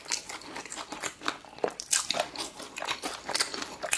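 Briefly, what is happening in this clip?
A person biting and chewing crispy fried chicken: crunching with many small crackles as the coating breaks.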